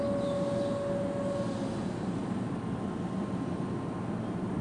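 Keihan 7200 series electric train standing at a station platform, its equipment giving a steady low rumble. A steady tone is held until about two seconds in, then fades.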